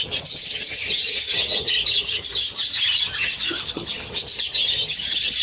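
A colony of small cage birds chirping constantly, with many short calls overlapping into a continuous chatter.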